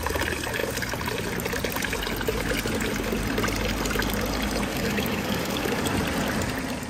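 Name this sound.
running water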